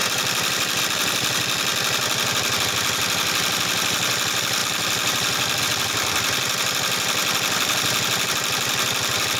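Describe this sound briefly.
Commercial multi-needle embroidery machine running, its needle stitching at a steady, rapid, even rate.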